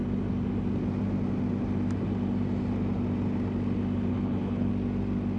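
BMW R1250 GS Adventure's boxer-twin engine running at a steady cruising speed, a constant drone under wind and road noise.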